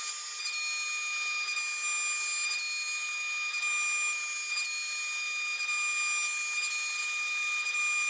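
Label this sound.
CNC router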